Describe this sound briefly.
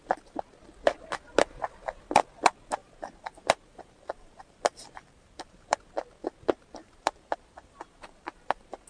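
Close-miked crunching and chewing of slate pencil pieces.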